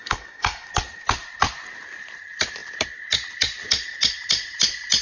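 Steel shovel blade hammering on the spine of a knife, batoning it into the end of a green sapling to split it into tines for a frog gig. Sharp knocks at about three a second: six, a short pause, then about ten more.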